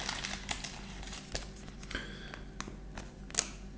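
Soft rustling and small clicks of a Pokémon trading card and plastic card sleeves being handled as the cards are sleeved, with a short swish about two seconds in and one sharper click about three and a half seconds in.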